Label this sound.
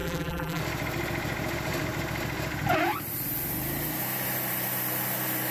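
sawmill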